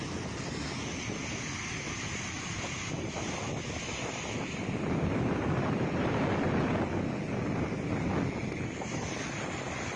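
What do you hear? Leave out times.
Muddy floodwater pouring over a full dam's concrete spillway and crashing into the spray below: a steady, loud rush of water.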